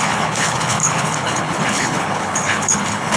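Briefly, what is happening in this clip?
Two dogs running and scuffling in play across dry fallen leaves on grass.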